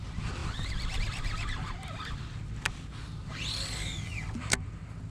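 Baitcasting rod and reel in use: a whir as line is wound in, a sharp click of the reel, then the spool whirring up and slowing again during a cast, and a second sharp click as the reel is re-engaged.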